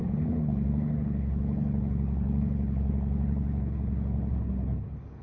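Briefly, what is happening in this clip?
Cat C15 inline-six diesel of an International 9300 dump truck running under load, heard inside the cab, with the engine sound dropping away briefly several times and coming back at a changed pitch, as with gear changes on an 18-speed transmission.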